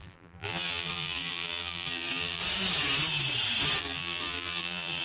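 Handheld electric circular saw cutting through a 12 mm wooden board panel, a steady loud whine of blade and motor whose low note wavers slightly as it cuts. It comes in suddenly about half a second in.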